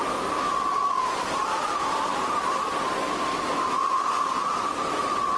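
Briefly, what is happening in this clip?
Hurricane-simulator wind tube's blower running at full power, blowing at about 60 to 80 mph: a steady rush of air over a strong fan whine that wavers slightly in pitch.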